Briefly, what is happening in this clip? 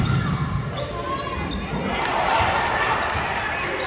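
Basketball bouncing on a hardwood gym floor during play, with shouting and chatter from players and spectators, all echoing in the large gym.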